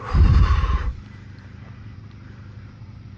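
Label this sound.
air noise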